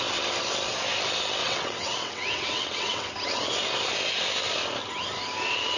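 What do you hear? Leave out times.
FTX Hooligan Jnr 1/28 micro RC rally car driving on a laminate floor. Its small electric motor whines, rising and falling in pitch with the throttle, over a continuous hiss of the tyres scrubbing and sliding on the boards.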